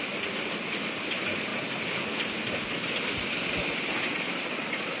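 Heavy rain pouring steadily, an even hiss of rain on plants, roofs and floodwater. A few brief low rumbles come about two and a half to three and a half seconds in.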